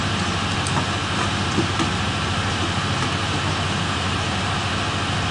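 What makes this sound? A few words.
hand tools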